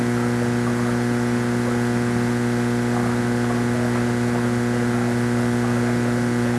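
Steady electrical mains hum with a stack of even overtones running through the broadcast audio feed, unchanging throughout.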